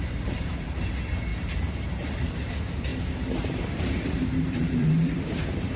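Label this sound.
freight train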